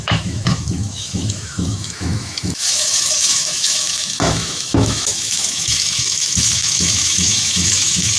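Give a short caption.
Cubes of cured pork belly dropped into a nonstick frying pan with a little olive oil, landing with light knocks.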